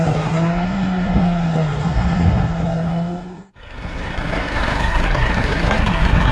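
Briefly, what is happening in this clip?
Case IH Farmall 75C tractor engine running while its front loader handles the felled tree, with a few short knocks.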